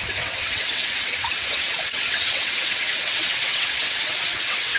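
Shallow irrigation-channel water flowing and trickling past a boulder, a steady soft rush. One sharp click about two seconds in.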